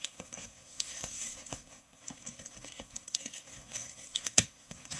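Puppy chewing and tearing at a cardboard box: irregular crackling and crinkling, with a sharper crack about four and a half seconds in.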